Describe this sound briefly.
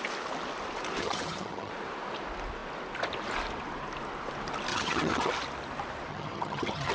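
Hooked pink salmon splashing at the river surface as it is played in.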